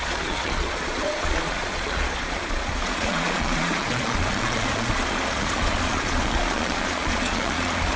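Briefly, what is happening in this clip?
Shallow creek water running and gurgling steadily over flat rock ledges.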